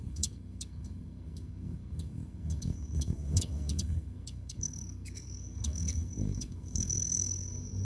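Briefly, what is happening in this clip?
Hummingbirds at a feeder: many quick, high chip notes.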